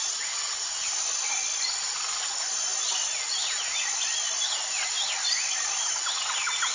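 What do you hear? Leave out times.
Tropical forest ambience.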